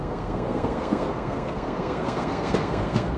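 Motor cruiser under way: its engines running steadily under a rush of water along the hull from the bow wake.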